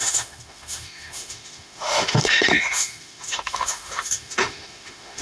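A metal fork clinking and scraping against a plate, in a few short clicks and one louder ringing clink about two seconds in.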